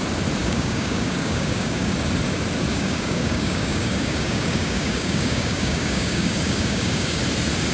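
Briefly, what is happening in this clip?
Water of the Venta River rushing and foaming over the wide, low drop of the Venta Rapid waterfall: a steady, unbroken rushing noise.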